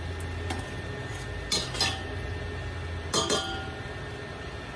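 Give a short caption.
Hot oil sizzling in a pot as battered vegetable pieces deep-fry, with metal tongs clicking sharply against the pot and a wire strainer many times.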